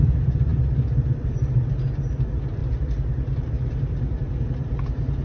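Low steady rumble of a car heard from inside the cabin, with a few faint ticks.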